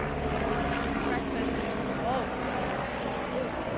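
Road traffic close by: a motor vehicle's engine running as it passes on the street, a steady low rumble, with faint voices behind it.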